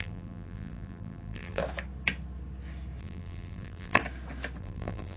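A plastic toy dough roller tapping and clicking against a hard tabletop as it is rolled over a slab of Play-Doh. There are a few separate light knocks, with a steady low hum underneath.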